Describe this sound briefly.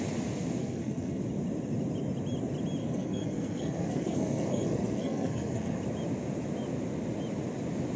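Ocean surf on a sandy beach: waves breaking and washing up the shore in a continuous low rushing noise.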